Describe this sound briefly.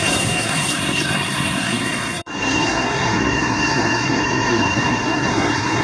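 Helicopter engine and rotor noise heard from inside the cabin, steady and loud, as it flies with a firefighting water bucket slung below.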